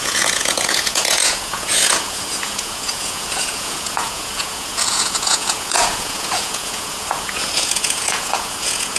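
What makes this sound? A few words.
carving knife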